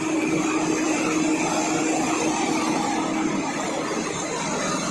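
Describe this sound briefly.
Bulldozer's diesel engine running steadily.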